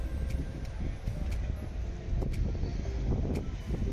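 Strong wind buffeting the phone's microphone: a loud, steady low rumble with scattered crackles.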